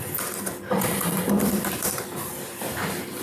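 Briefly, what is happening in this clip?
Typing on a computer keyboard: irregular key clicks as a terminal command is entered and run.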